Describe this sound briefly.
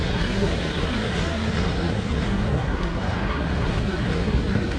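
Honda Innova 125's small single-cylinder four-stroke engine running at a steady cruise, with loud, even wind rush on the microphone from riding on the road.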